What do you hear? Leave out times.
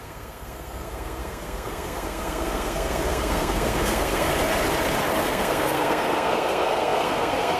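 Steam-hauled express behind LMS Princess Coronation Class Pacific 46223 Duchess of Sutherland running through the station at speed.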